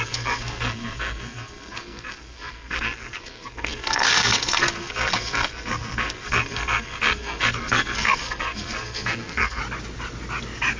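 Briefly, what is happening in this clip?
A pit bull panting hard and fast from exertion, with several louder surges of breath.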